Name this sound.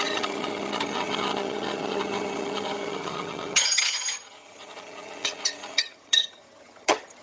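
coffee machine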